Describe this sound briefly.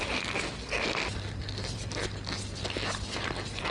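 Hands working a sugar ring in a tray of cornstarch: fingers dig, press and rub through the powder with an irregular soft crunching and rustling, as the sugar is pulled and folded into strands for dragon's beard candy.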